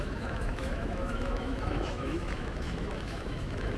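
Busy city street ambience: indistinct voices of passers-by talking and footsteps on paving, over a steady low rumble of town noise.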